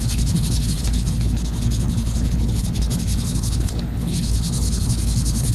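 Paper blending stump rubbing charcoal into drawing paper in quick back-and-forth diagonal strokes, a dry scratchy shading sound with a brief pause about two-thirds through.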